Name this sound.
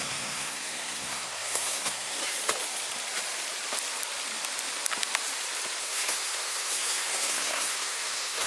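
stream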